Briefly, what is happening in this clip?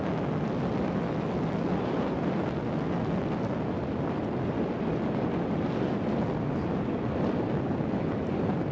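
A moving car's wind and road noise, taken with the camera held out the open side window on an unpaved road: a loud, steady rush of wind over the microphone mixed with tyre noise.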